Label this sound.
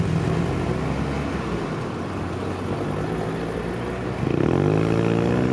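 train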